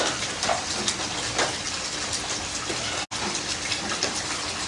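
Heavy rain falling onto wet concrete and standing puddles, a steady hiss of splashing drops. The sound cuts out for an instant a little past three seconds in.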